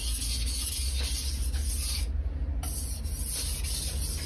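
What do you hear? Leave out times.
Knife blade being rubbed back and forth across an 800-grit Naniwa Chosera whetstone in repeated sharpening strokes.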